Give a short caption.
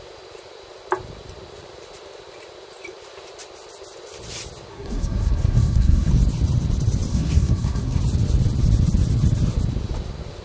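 Gloved hand rubbing a cloth over the wooden body of a guitar to work in dye.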